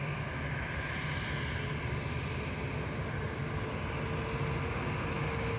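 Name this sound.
jet engine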